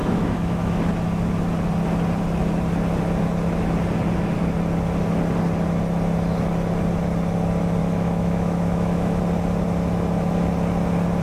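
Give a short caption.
Yamaha MT-07's parallel-twin engine breathing through an Akrapovič exhaust, pulling steadily at cruising speed on the road. The engine note holds at an almost constant pitch throughout.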